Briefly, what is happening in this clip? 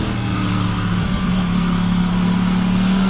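Yamaha MT-10's crossplane inline-four engine running through an Akrapovic exhaust while riding. The engine note climbs and falls repeatedly as the rider accelerates, changes gear and rolls off the throttle for bends.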